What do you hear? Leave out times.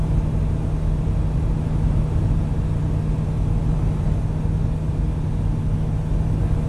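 Light single-engine propeller aircraft's engine and propeller running steadily in flight, a constant low hum with no change in pitch, heard inside the cockpit.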